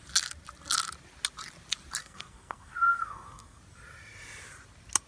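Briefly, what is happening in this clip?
A person eating small crabs: many sharp crunches and cracks as the shells are bitten, chewed and broken apart, with softer slurps and puffs of breath in between.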